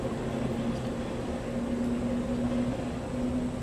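Taiwan Railways EMU500-series electric multiple unit pulling out of the station, a steady low rumble with a hum that swells for about a second in the middle.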